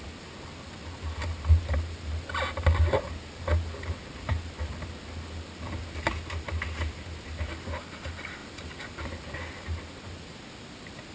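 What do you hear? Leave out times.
Hands working a small notebook on a desk: irregular rubbing, brushing and soft low bumps against the tabletop.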